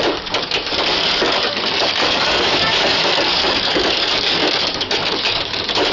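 Heavy storm rain beating on a window pane: a loud, dense hiss packed with many quick, sharp hits.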